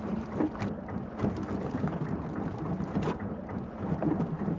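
Small fishing boat at sea: a steady low engine hum under sea wash and wind on the microphone. A few short knocks come as mackerel are shaken off a handline into the boat.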